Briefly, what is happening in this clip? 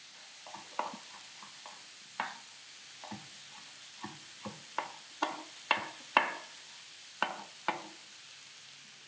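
Chef's knife chopping cooked chestnuts on a wooden cutting board.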